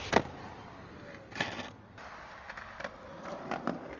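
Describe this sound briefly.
Skateboard wheels rolling over a concrete sidewalk.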